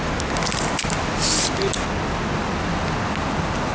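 Steady low rumble of outdoor city background noise, with two sharp ticks about one and two seconds in and a short rustle between them, from small handling of the paper pepper sachet and meal box.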